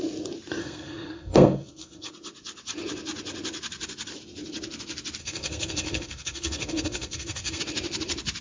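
Fingernails scratching rapidly through oiled hair and scalp during a head massage, a fast, even scratching that starts about two seconds in and runs on. Just before it, a single loud, sharp crack.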